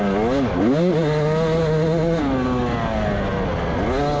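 Off-road racing dirt bike engine heard on board, revving with the throttle: the pitch climbs about half a second in, holds for a little over a second, drops away, then rises and falls again near the end.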